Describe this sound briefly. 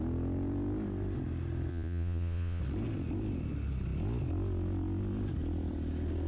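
Two-stroke motocross bike engine under race load, revving up and falling back over and over as the rider accelerates out of turns and over jumps, heard close from the bike itself.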